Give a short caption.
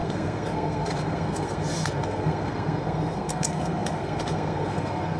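Trading cards being slid into plastic sleeves: scattered light clicks and ticks.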